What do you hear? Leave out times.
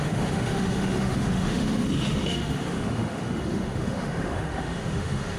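Street traffic: motor vehicles passing on a city road.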